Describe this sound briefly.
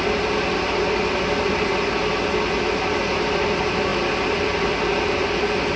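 Diesel locomotive engine idling, a steady unchanging drone with several constant tones.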